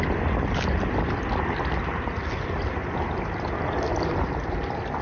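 Wind buffeting the microphone: a steady, low rumbling noise.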